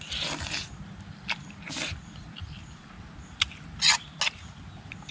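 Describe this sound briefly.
A person chewing a mouthful of noodles and meatballs, with scattered sharp clinks and scrapes of a metal fork against a metal pan.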